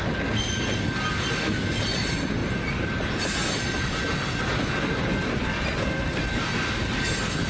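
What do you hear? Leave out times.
Loaded freight cars (tank cars and boxcars) rolling past: a steady rumble and clatter of steel wheels on rail. High-pitched wheel squeal comes and goes several times.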